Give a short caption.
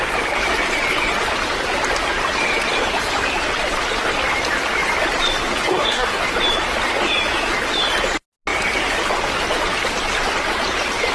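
Steady sound of a flowing stream with scattered high bird chirps.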